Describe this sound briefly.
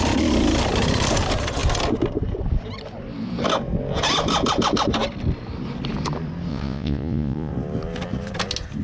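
Beta enduro motorcycle engine revving in repeated bursts as the throttle is opened and shut on a rocky climb.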